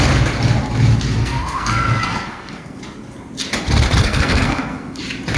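Caged lovebirds, with one short, soft rising call about one and a half seconds in, over rustling and low rumbling.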